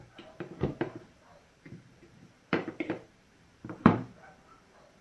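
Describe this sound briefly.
Scattered plastic clicks and knocks as the parts of a cordless drill are handled and set back into its open plastic housing.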